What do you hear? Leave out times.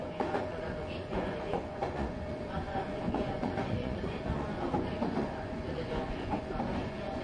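Running sound heard aboard a Kintetsu 6600 series field-chopper electric train in motion.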